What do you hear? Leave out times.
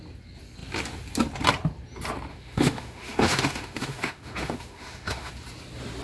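Cardboard packaging being handled and opened: scattered knocks and taps of box flaps and lids.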